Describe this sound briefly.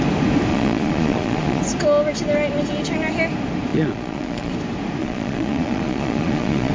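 Steady low hum inside a car cabin as the car moves slowly.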